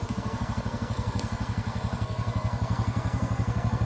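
ATV (quad bike) engine running at low revs with a fast, even low pulse, growing steadily louder as the quad crawls closer.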